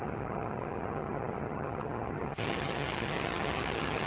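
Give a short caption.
Mountain creek rushing over cascades and rocks in a narrow canyon, heard from above as a steady noise of whitewater.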